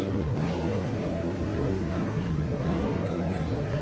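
Motorcycle engine running steadily at low revs, with the voices of a surrounding crowd.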